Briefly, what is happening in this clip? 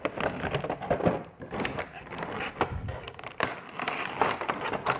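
Clear plastic blister tray crinkling and crackling as it is handled, with many small clicks, while an action figure and its accessories are worked out of it.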